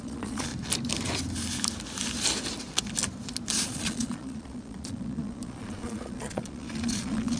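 Clear plastic wrapped around a lock cylinder crinkling and rustling as it is turned in the hands, in a string of small irregular crackles.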